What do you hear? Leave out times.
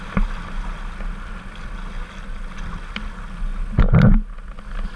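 Whitewater rushing and churning around a kayak, with irregular splashes and knocks from paddle strokes and water hitting the hull; one louder slap late on.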